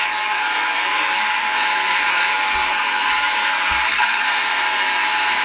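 Emergency Alert System attention signal received over the radio: a steady two-note tone held throughout under a constant hiss of radio static.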